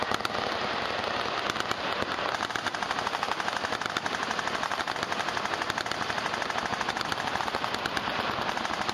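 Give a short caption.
Many machine guns firing full-auto together: a dense, continuous barrage of overlapping shots with no pause.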